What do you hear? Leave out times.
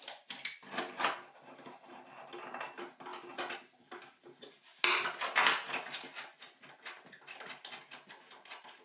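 Irregular small clicks, taps and scrapes of hand tools against metal and rubber drain parts as work goes on at a bathtub's overflow opening.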